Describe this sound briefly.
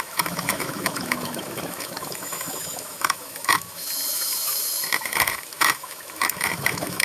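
Underwater ambience heard through a camera housing.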